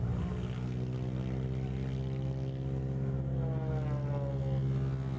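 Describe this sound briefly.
North American Harvard's Pratt & Whitney R-1340 Wasp nine-cylinder radial engine running at low power as the aircraft taxis.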